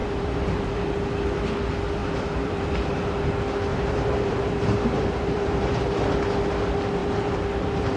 Grevenbroich, Germany - Coal train loading from an overhead gantry
These coal trains run on especially built railways that link the Garzweiler brown coal mine to the power stations nearby. It's an impressively integrated system in a relatively small region that has been totally directed towards electricity production under the control of the energy giant RWE AG.
1 November 2012